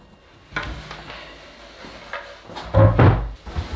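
Handling knocks: a light knock under a second in, then a louder, dull thud about three seconds in.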